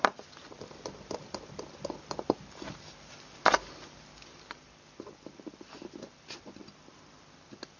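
Light, scattered clicks and taps of tweezers and fingers handling a small watch movement clamped in a metal movement holder, with one sharper click about three and a half seconds in.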